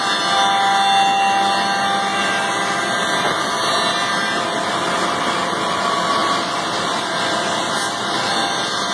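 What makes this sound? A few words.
CNC machine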